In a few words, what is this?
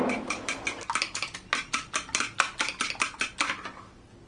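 fork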